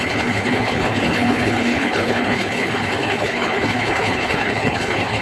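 Metal lathe running steadily, its chuck spinning a grooved steel workpiece: an even mechanical hum and clatter.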